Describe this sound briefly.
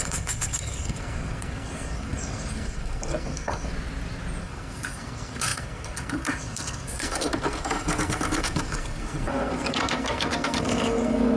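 Small metal parts of an antique telephone handset clicking, tapping and scraping under hand tools, in several bursts of rapid clicks.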